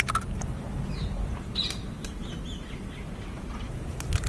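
Eggshells cracked by tapping them with a knife blade: a few sharp clicks, with the loudest cluster near the end. Birds chirp faintly in the background.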